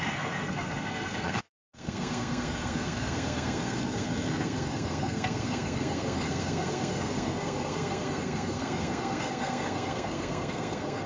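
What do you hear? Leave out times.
Motor draisine running along a narrow-gauge track: a steady engine drone with the wheels clattering over the rails.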